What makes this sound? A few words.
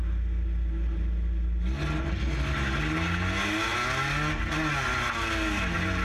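car engine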